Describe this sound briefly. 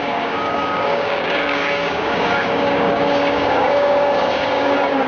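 CAT 522B tracked feller buncher running, its diesel engine and hydraulics working hard with a steady mechanical whine.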